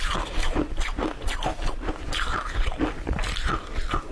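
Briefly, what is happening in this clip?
Shaved ice being bitten and chewed close to the microphone.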